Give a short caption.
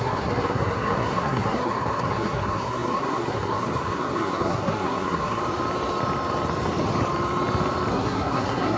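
Sur-Ron X electric dirt bike under way: a steady motor and drivetrain whine that drifts slowly up and down with speed, over wind and tyre noise.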